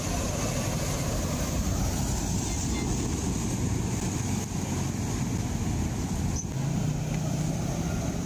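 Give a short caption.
Ocean waves breaking and washing over rocks: a continuous loud rush of surf with a heavy low rumble.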